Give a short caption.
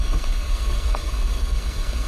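Steady low wind rumble on the camera microphone in a canoe.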